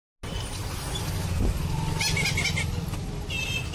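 Steady road rumble from inside a moving e-rickshaw, broken by a brief total dropout just after the start. A few short high-pitched sounds come about two seconds in and again near the end.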